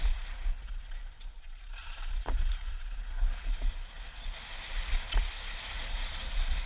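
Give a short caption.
Downhill mountain bike running fast over a dirt-and-gravel trail, heard from a helmet-mounted camera: wind buffeting the microphone over a steady rush of tyres on loose ground, with a few sharp knocks from the bike over bumps.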